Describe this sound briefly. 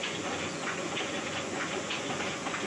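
Sheet-fed offset printing press running steadily.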